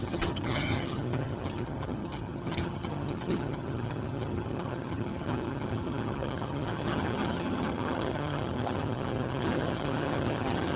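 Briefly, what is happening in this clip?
Road noise inside a car at highway speed: steady tyre and wind hiss with a low engine drone that comes and goes, slowly growing louder.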